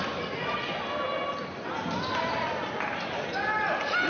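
Live basketball court sound: sneakers squeaking on the hardwood floor and the ball being dribbled, with a sharp knock about three seconds in.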